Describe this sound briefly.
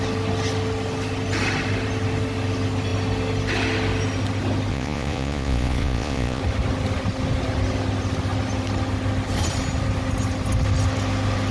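Car repair workshop ambience: a steady low machine hum.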